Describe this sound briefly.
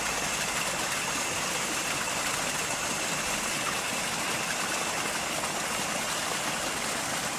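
Steady rush of running water, like a stream, unchanging throughout, with faint thin high-pitched tones that come and go above it.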